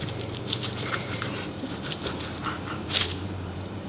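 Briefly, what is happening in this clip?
Kitchen knife slicing through rolled puff pastry and tapping on a plastic cutting board: scattered faint clicks and taps.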